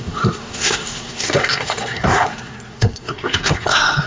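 Scattered knocks and light clinks of small items being handled and gathered inside a car, about half a dozen short sounds spread unevenly.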